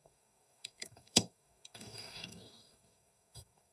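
Handling noise from a diecast model car: a few small clicks, a sharp tap about one and a half seconds in, then a brief soft scraping rustle as the car is moved and set down on a table, and one more click near the end.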